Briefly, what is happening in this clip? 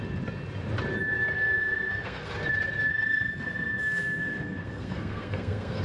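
Freight train tank cars rolling past on steel wheels, a steady rumble and clatter from the wheels on the rails, with high-pitched wheel squeal whining on and off several times.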